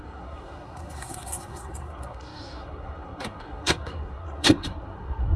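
Newly installed aftermarket 12-volt power door lock actuator clacking as it is switched: three short sharp clacks in the second half, about half a second apart, the last the loudest. The actuator is working.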